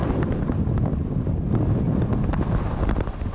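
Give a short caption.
Wind rushing over the microphone of a skier's body-worn camera, with skis hissing and scraping over groomed snow while skiing downhill.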